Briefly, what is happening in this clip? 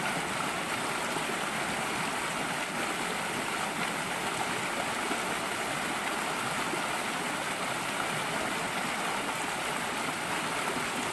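A small forest stream rushing over rocks.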